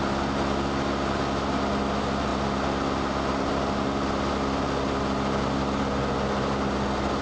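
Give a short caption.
Cessna 152's four-cylinder Lycoming O-235 engine and propeller droning steadily, heard from inside the cockpit in flight.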